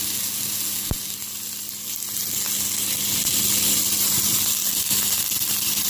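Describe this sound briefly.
Shredded cabbage and sliced bell peppers sizzling as they fry in oil in a non-stick frying pan, with a wooden spatula scraping and clicking against the pan as they are stirred.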